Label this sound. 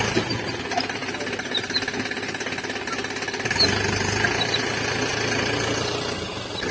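engine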